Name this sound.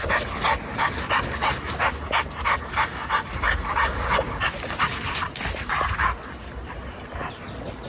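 dog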